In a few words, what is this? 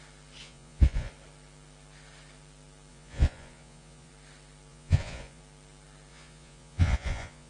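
breathing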